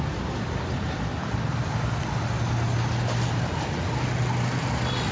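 A vehicle engine idling with a steady low hum that swells a little twice, over street traffic noise.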